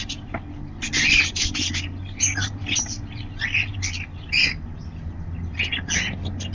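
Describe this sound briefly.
Budgie and cockatiel nestlings cheeping inside a wooden nest box.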